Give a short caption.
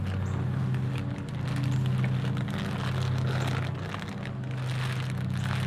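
Plastic sleeves crinkling and rustling as new fishing rods wrapped in plastic are pulled out of a cardboard shipping tube and handled, over a steady low hum.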